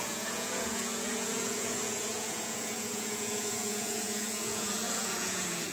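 DJI Mini 3 Pro quadcopter's propellers and brushless motors whirring with a steady hum as it lands. The hum dies away near the end as the motors stop.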